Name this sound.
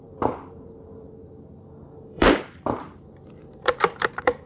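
rifle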